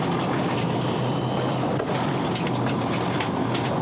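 Charter boat's engine running steadily with a constant low hum under a haze of wind and water noise, with a few short ticks scattered through it.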